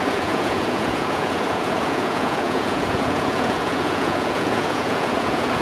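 Crompton Greaves Trigger 1200 mm ceiling fan running, a steady whoosh of moving air with no change in pitch or level.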